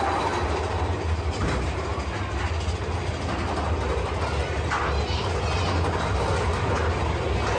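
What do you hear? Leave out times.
Mine-train roller coaster running fast along its track, a loud steady rumble and clatter from the train.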